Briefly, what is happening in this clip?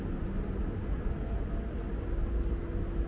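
Steady low rumble of the AmaMagna river cruise ship's engines as it moves slowly into a lock.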